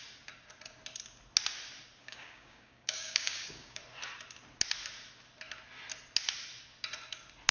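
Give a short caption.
Ratcheting click-type torque wrench set to 40 Nm, rechecking the cylinder head bolts on a VW 1.8 TSI engine.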